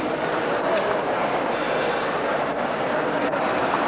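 Crowd chatter: many voices talking at once in a steady, dense hubbub, with no single voice standing out.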